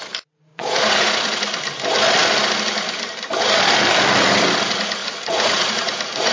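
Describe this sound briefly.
Sewing machine running as fabric is stitched through it, the run swelling and easing in stretches.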